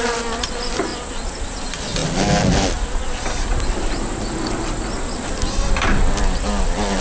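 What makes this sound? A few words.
bees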